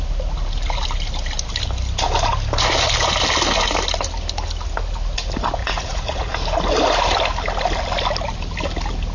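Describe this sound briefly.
Skate shoes wading and shuffling in a shallow creek: water sloshing and splashing around the feet over the stream's steady trickle.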